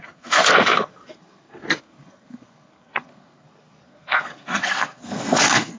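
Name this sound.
handling noise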